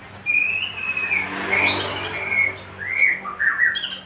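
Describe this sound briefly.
Birds chirping and calling in a string of short, varied chirps and slurred notes, over a faint low steady hum.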